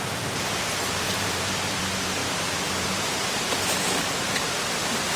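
Steady, even hiss of outdoor ambience with a faint low hum underneath, and a few light crinkles of a paper note being unfolded about three and a half seconds in.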